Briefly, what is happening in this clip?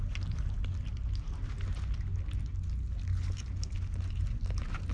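Stray cats eating right at the microphone: irregular wet clicks and ticks of chewing and licking, over a steady low rumble.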